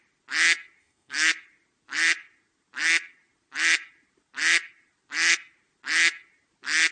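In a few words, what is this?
duck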